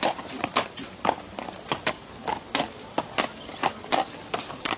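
Hooves of a walking draft horse clopping on asphalt, mixed with the clanking and rattling of the metal shafts and the wheeled haymaking implement it pulls: a steady run of sharp, uneven knocks, several a second.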